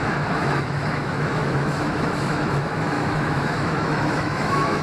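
R160 subway car running through a tunnel, heard from inside the car: a steady rumble of wheels on rails with a low hum underneath.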